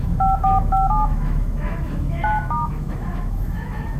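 Smartphone dialer keypad tones from an LG V20, one short dual-pitch beep per key press as a service code is typed in. It goes as a quick run of four beeps, a pause of about a second, then another short run.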